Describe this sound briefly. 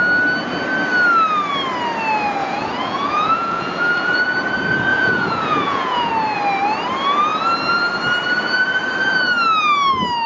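A vehicle siren wailing.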